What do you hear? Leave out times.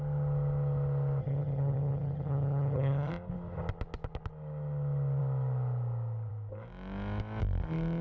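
Toyota Supra 2.0's B48 turbocharged four-cylinder engine through a Fi Exhaust valvetronic catback and downpipe, accelerating hard in repeated runs: the pitch climbs, drops sharply at each upshift and climbs again, with sharp pops between gears.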